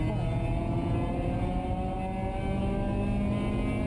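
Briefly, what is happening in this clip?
Mazda Miata race car engine at full throttle, heard from inside the stripped cockpit.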